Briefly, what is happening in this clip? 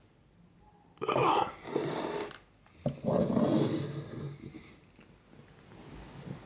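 A man's wordless vocal reactions after tasting a drink he dislikes.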